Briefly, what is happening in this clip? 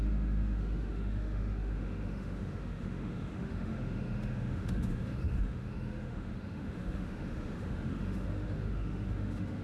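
Car driving on a wet road in the rain: a steady low rumble of engine and tyres.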